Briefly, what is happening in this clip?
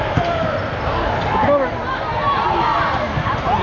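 Gym-hall din of many voices echoing in a large room, with volleyballs being hit and bouncing on the hardwood floor and brief high squeaks of athletic shoes on the court now and then.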